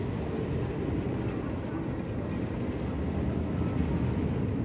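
Boomerang-style steel shuttle roller coaster train rumbling along its track, a steady low rumble that grows a little louder near the end.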